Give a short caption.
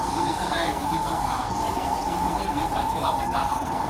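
Singapore MRT C751B train heard from inside the car while running between stations: a steady rail rumble and hiss with a constant whine, and the air conditioning running.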